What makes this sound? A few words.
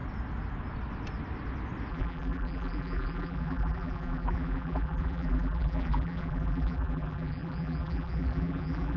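road traffic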